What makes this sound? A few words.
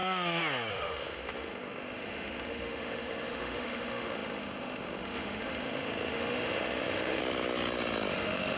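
chainsaw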